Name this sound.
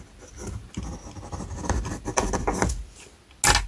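pen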